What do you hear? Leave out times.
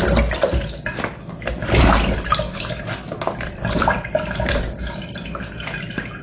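Water splashing and dripping as fresh okra pods are rinsed and lifted in a plastic colander over a bowl of water in a steel sink, with the pods knocking lightly against the plastic.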